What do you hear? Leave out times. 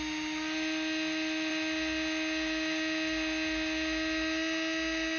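Small brushed DC motor from an old drill, spinning a pair of neodymium magnets inside a washing-machine drain-pump coil, running with a steady whine.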